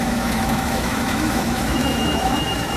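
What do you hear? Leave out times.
Market street background noise: a steady low hum and rumble with a faint constant drone, like a motor running, and faint distant voices.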